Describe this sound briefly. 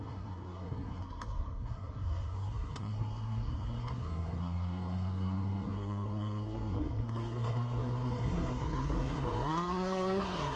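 An engine running steadily.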